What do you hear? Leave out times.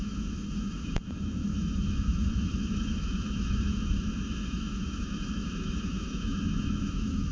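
Thunderstorm noise on the nest-box microphone.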